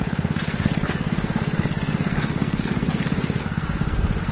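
Honda GP160 single-cylinder four-stroke engine running steadily at a constant speed, driving a water pump, with a rapid, even chugging beat.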